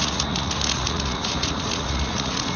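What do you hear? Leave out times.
Outdoor walking noise: a steady low rumble on the microphone with scattered faint crackles and scuffs of footsteps on a paved path.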